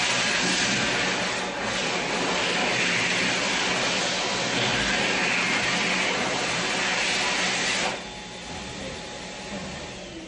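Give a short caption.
Electric hand dryer blowing with a loud, steady rush of air.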